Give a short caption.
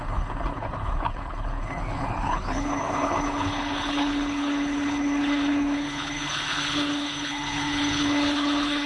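Radio-controlled model airplane's motor and propeller heard from a camera on board.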